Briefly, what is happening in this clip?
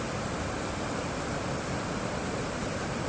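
River water rushing over a low weir in a steady white-water rush, with no break or change.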